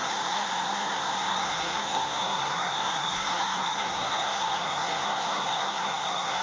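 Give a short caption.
Pressure washer running with a foam cannon on the lance, giving a steady hiss of spray over the machine's motor hum.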